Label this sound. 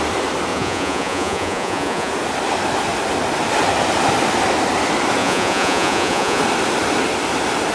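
waves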